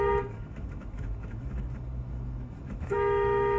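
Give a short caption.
Car horn honking in steady, flat-pitched blasts.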